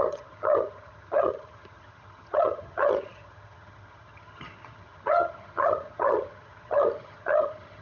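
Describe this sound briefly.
A dog barking: about a dozen short barks in pairs and threes.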